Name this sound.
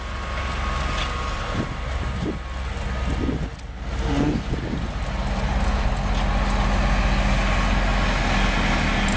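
tractor engine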